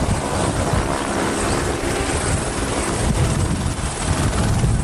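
Light turbine helicopter of the AS350 Écureuil type hovering low: a steady pulsing rotor beat with the thin high whine of its turbine above it.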